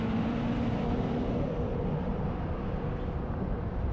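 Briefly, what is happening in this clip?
City traffic and road noise heard from a moving bicycle: a steady rush.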